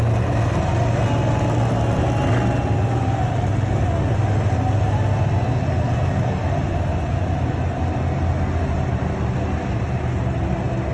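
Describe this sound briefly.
Monster truck's supercharged V8 engine running loud and steady.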